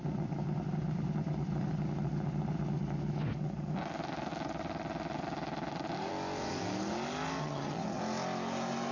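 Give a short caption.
A drag car's engine runs steadily at the starting line.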